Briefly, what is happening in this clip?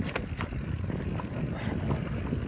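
Fast mountain-bike descent on a dirt trail heard from a chest-mounted phone: a steady rush of wind on the microphone and tyre noise, with frequent knocks and rattles from the Canyon Spectral full-suspension bike over bumps.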